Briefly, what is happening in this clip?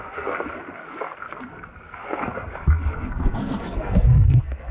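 Water splashing and sloshing around the legs of a person wading through a shallow river.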